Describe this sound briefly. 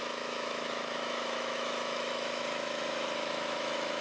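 Engine of a truck-mounted well rig running steadily at a constant speed, a continuous hum with no change in pace.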